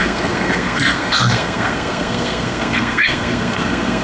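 Morkie and Schnauzer play-wrestling, with three short, sharp vocal sounds from the dogs: about a second in, again half a second later, and near three seconds.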